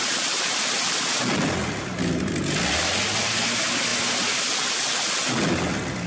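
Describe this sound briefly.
Allison V-1710 liquid-cooled V-12 aircraft engine running on an engine stand.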